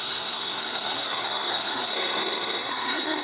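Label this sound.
cordless drill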